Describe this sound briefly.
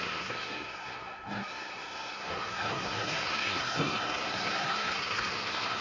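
Electric RC monster trucks driving hard on a smooth floor: a steady high motor whine over tyre and drivetrain noise.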